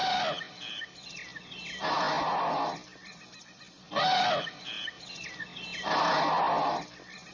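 African elephant calling: four loud calls, each under a second long, about two seconds apart, with faint chirps in the gaps between them.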